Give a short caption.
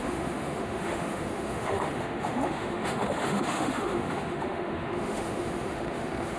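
Steady rush of a flowing river.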